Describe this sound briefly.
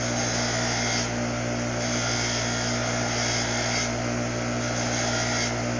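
Bench grinder with a steel wire wheel running at a steady hum.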